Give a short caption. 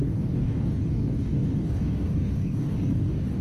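Steady low rumble of cabin noise inside an Airbus A319 airliner on approach: jet engines and airflow heard from a passenger seat.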